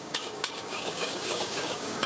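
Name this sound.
spatula on wok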